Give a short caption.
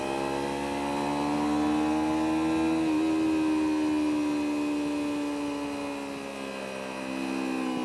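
Motorcycle engine under way, its pitch climbing as it accelerates and falling as it backs off through a series of bends, with a few quick throttle changes.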